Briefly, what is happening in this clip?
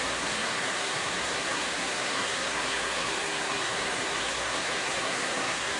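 Steady, even rushing noise inside a San Francisco light rail car standing at a stop, with no change in level.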